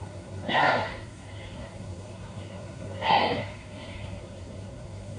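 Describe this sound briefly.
A woman breathing hard through a set of press-ups.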